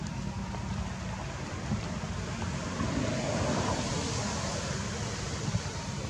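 Steady rain falling on rainforest foliage, a continuous hiss that swells for a couple of seconds about two and a half to four and a half seconds in.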